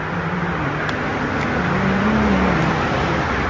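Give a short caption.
Road traffic passing over the bridge overhead.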